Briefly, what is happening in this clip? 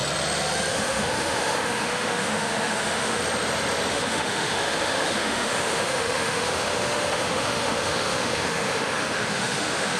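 Caterpillar D6C crawler dozer's diesel engine working under load as the blade pushes dirt. A high whine runs over it, and the engine note dips and rises a few times.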